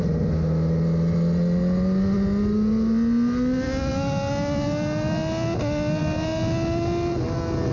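Motorcycle engine at track speed: its revs climb steeply, dip briefly twice as it shifts up, then ease off and fall. Wind rush on the bike-mounted microphone runs underneath.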